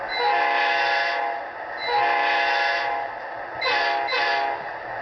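HO-scale Amtrak P42 model locomotive's sound-decoder horn sounding a chord: two long blasts, then two short ones close together, over a steady running noise.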